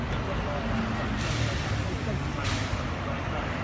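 Street traffic noise with the voices of a crowd around. There are two sharp hisses: the first lasts nearly a second, about one and a half seconds in, and a shorter one follows a second later.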